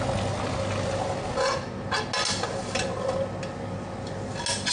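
Cookware clinking: a metal plate-lifting clip and lid knocking against a stainless steel steamer pot and its plate, about four sharp clicks. The loudest are a quick pair about two and a half seconds in and one near the end, over a faint steady background.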